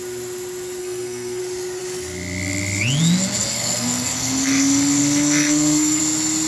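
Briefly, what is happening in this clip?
High-speed rotary tool with a small burr grinding out the transfer ports of a Homelite Super XL-130 chainsaw.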